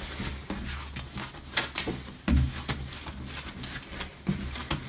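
Hands shaping a ball of bread dough on a wooden table: soft rubbing and dragging of the dough over the wood, with a few light pats and a dull thump about two and a half seconds in.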